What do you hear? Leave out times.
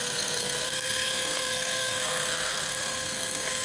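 Electric hydraulic pump of an RC scale CAT 336D2 excavator running with a steady high whine as the bucket digs.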